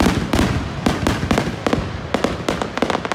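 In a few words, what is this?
fireworks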